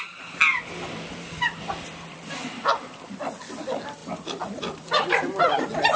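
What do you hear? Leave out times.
Chimpanzees calling in a group.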